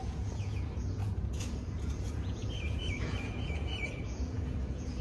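A bird chirping: a quick run of short, high notes about halfway through, over a steady low background rumble.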